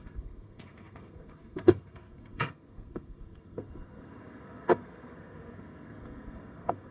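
Computer mouse clicks and keyboard keystrokes: a quick double-click about one and a half seconds in, a few lighter key taps, then single sharp clicks about four and a half and six and a half seconds in. A faint steady hum comes in about halfway.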